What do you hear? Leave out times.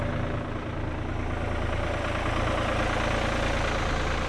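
1999 New Holland TN65S tractor's diesel engine running steadily.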